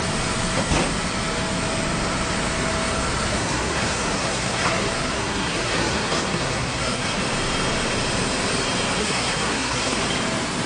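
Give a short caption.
Steady roar of turbine machinery running on an airport apron, with a whine held at one pitch that fades in and out.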